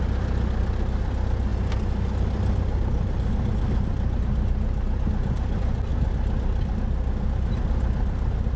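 Cessna 172's piston engine and propeller running steadily at low power, heard from inside the cabin as the plane rolls along the ground.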